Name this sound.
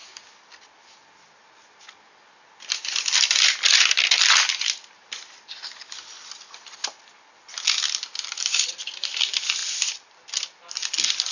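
paper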